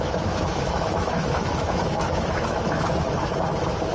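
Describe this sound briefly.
Steady bubbling and crackling of food cooking on the stove, with many small pops throughout: shrimp, mushrooms and peppers simmering in a sauté pan as cooking cream is poured in, beside a pot of pasta boiling.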